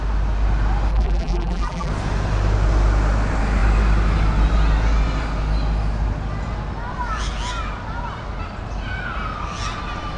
Kaohsiung Municipal Fuh-Hsing Primary School - Standing under a big tree
Standing next to Primary school, Students are playing games, Standing under a big tree.Sony PCM D50
高雄市 (Kaohsiung City), 中華民國, 5 April, 15:12